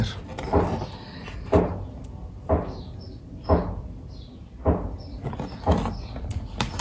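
Handling noise from vinyl LPs and their sleeves being moved about by hand: a run of light knocks and rustles, about one a second.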